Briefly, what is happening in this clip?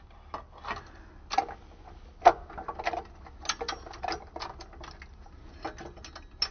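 Irregular metallic clicks and clinks of bolts, nuts and a steel bull-bar mounting bracket being fitted by hand onto a vehicle's chassis.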